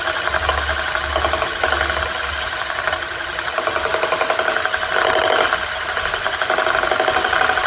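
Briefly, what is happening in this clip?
Euler's disk, a heavy metal disk, spinning and rolling on its edge on its mirror base: a steady, rapid whirring rattle of metal on glass that just keeps going.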